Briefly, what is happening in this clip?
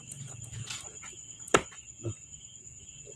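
A dull cleaver chopping through raw chicken onto a plastic cutting board.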